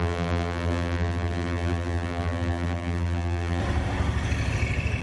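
Tatra 603's air-cooled V8 and a following motorcycle's engine running as they drive slowly past at low revs, a steady pulsing engine sound.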